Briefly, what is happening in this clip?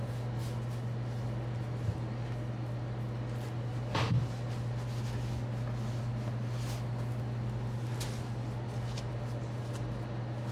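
Steady low machine hum of bakery equipment.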